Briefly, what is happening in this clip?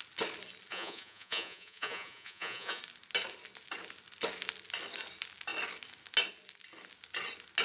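Perforated metal ladle (jhara) stirring and scraping hot coarse salt and black chickpeas around a kadhai.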